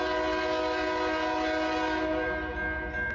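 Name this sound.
train horn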